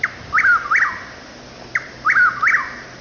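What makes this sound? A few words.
bird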